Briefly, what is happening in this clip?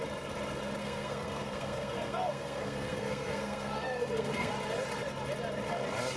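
Several hard-enduro dirt bike engines running at once, holding steady revs as the bikes are pushed and hauled up a steep slope.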